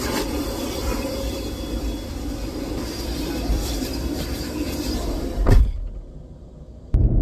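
Car-wash vacuum hose running steadily as its nozzle is worked over a fabric car seat, with one sharp knock near the end. The sound then falls away, and a car's steady low road rumble cuts in at the very end.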